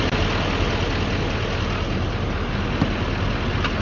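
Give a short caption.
A diesel semi truck engine idling steadily, used as the booster for jump-starting a pickup with a dead battery.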